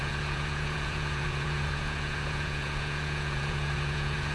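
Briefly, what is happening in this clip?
A boat's motor running at a steady speed, a constant low hum that never changes.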